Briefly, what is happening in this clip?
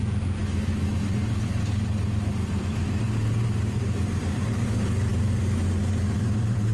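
Two BNSF freight trains rolling past each other, an empty coal train of hopper cars and a double-stack intermodal train: a loud, steady low rumble of rolling cars with a steady diesel engine hum.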